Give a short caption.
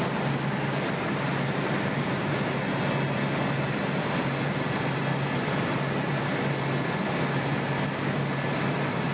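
Helicopter in flight, heard from inside the cabin: a loud, steady drone of engine and rotor.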